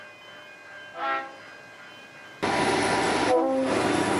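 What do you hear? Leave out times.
Diesel locomotive horns, among them Pacific National 81 class 8148's, sounding a string of long and short blasts. Between the blasts comes the loud rumble and wheel noise of passing locomotives and wagons, which starts and stops abruptly from clip to clip.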